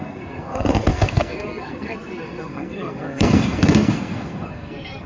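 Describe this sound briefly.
Fireworks cake firing fan-shaped volleys of comets.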